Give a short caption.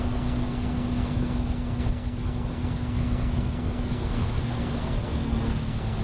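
Bass boat's outboard motor running steadily at speed, with wind buffeting the microphone.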